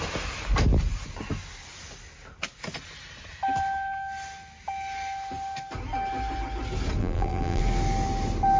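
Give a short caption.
A 4500 chassis-cab truck: handling noise.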